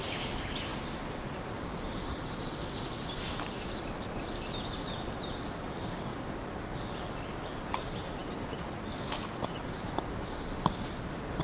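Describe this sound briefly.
Hand digging in forest soil with a small metal hand shovel: scraping and scooping of dirt.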